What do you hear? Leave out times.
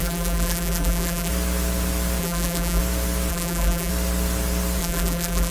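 Steady electrical mains hum, a low buzz with a stack of higher tones, over constant hiss, unchanging throughout.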